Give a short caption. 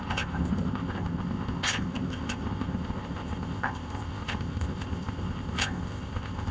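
Scattered sharp metallic clicks and clinks of hand tools removing a small metal plate near the fuel filter under the truck, over a steady low rumble.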